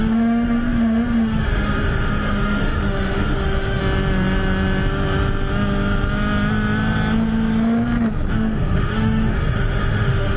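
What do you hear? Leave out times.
Onboard sound of a USAC Ignite midget's Ford Focus four-cylinder engine running hard at a high, fairly steady pitch, with small lifts and pick-ups.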